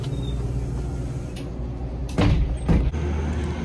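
A door being pushed open and swinging shut: two loud knocks about half a second apart, over a steady low hum that changes just after them.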